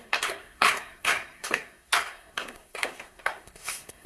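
A small plastic toy drum beaten with a single stick in an uneven beat, about three hits a second, some of them quick double strokes.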